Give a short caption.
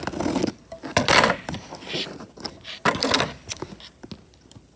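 Scissors cutting through the packing tape on a cardboard shipping box, with scraping and rasping of blade, tape and cardboard.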